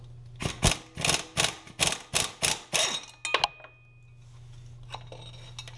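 Hand ratchet on a long extension working a stock motor mount bolt on a Toyota 1JZ engine loose: about nine quick clicking strokes, then it stops. A steady low hum runs underneath.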